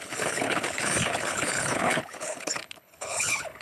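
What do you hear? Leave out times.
Child's plastic pedal car rolling over a gritty concrete path: hard plastic wheels grinding on the grit.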